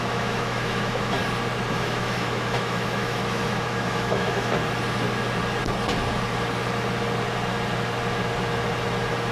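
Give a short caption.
TIG welder humming steadily at idle.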